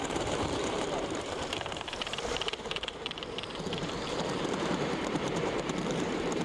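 Gauge 1 model train, a City of Truro locomotive hauling coaches, rolling past with a steady rushing noise of wheels on the rails. There is a run of fast clicking about one and a half to three and a half seconds in.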